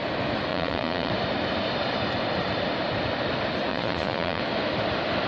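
Distant freight train rolling by: a steady, even noise with no breaks.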